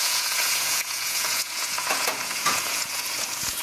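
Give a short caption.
Beef pot roast sizzling as it sears in hot oil in a frying pan, browning on all sides, a steady hiss with a few short clicks.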